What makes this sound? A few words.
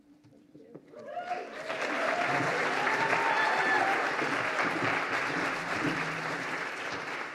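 audience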